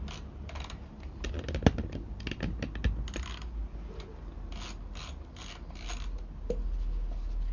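Hand ratchet wrench clicking in short runs as a wiring-harness bolt is undone. There is a sharp knock about one and a half seconds in.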